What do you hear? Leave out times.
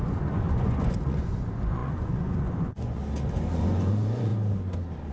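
Car engine and road noise heard from inside the cabin while driving, a steady low rumble.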